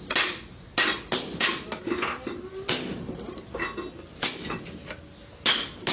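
Sledgehammer blows on a hafted chisel held against a glowing-hot leaf-spring steel bar on a steel anvil. About eight sharp metallic strikes come at an uneven pace, each ringing briefly.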